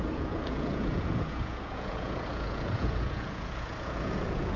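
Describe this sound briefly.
City street traffic: a steady mix of vehicle engines and tyre noise with a heavy low rumble.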